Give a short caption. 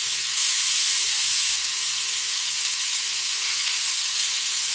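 Bacon wrapped around a chicken breast sizzling in a hot waffle iron: a steady frying hiss with a few faint pops.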